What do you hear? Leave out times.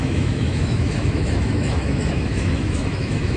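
Double-stack intermodal freight train's container-laden well cars rolling past at speed.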